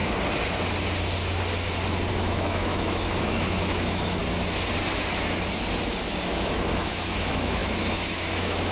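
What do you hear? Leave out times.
Steady machinery din of a timber cross-cutting and stacking line: motors and conveyors humming under a constant high hiss.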